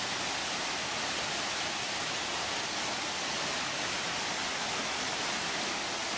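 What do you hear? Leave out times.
Gollinger Waterfall's white water pouring down over rock: a steady, unbroken rush of falling water.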